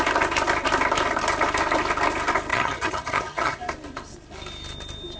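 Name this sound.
applause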